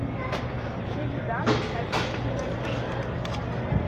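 Store background: a steady low hum, a few short clicks and knocks from the phone being handled, and faint voices in the distance.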